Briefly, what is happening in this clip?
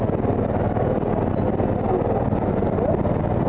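Motorcycle engine running steadily at low revs, with the noise of the surrounding traffic mixed in.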